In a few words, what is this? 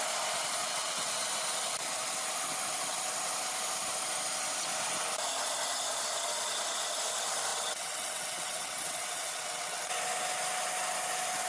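band saw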